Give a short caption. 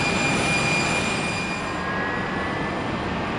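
Boeing 767-400ER's jet engines on the ground during pushback and start.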